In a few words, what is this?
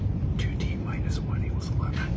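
whispering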